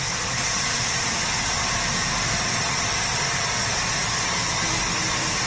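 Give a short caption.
Large vertical band saw running steadily while its blade cuts through a log, a constant high hiss over a low motor hum, with a few brief knocks.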